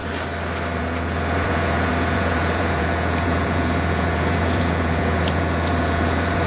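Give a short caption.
John Deere 2038R compact tractor's diesel engine running steadily under PTO load, driving a Frontier WC1105 three-point wood chipper.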